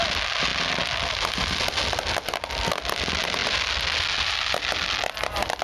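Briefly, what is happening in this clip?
Fireworks display: crackling aerial bursts over a steady hiss.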